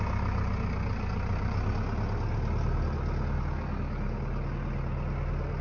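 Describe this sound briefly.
Heavy diesel engine of construction machinery running continuously, revving up and settling back several times as it works.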